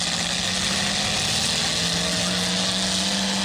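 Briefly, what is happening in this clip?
Several demolition derby cars' engines running and revving, loud and steady.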